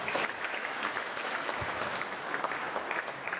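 An audience applauding, many hands clapping in a dense, even patter that starts suddenly as a prize winner is named.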